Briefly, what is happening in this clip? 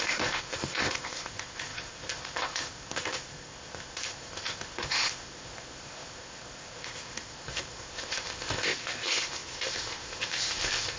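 Inflated latex modelling balloons rubbing against the hands and each other as they are twisted and bent into shape.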